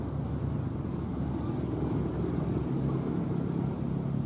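Diesel locomotive engine of an approaching train running as a steady low drone.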